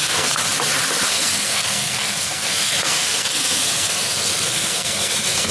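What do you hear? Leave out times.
Raw chicken pieces sizzling in hot oil in a clay pot, a steady hiss.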